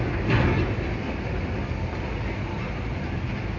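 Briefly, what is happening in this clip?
Steady low rumble of vehicles moving on a ferry landing ramp, with about five sharp knocks scattered through it.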